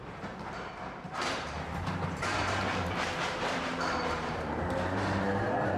Penrith, UK - Farm noises
In the sheds of a large dairy and sheep farm.
North West England, England, United Kingdom, 17 May, 10:51